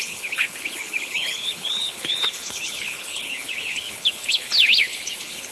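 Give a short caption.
Recorded birdsong ambience: many short chirps and trills from several songbirds over a steady high hiss.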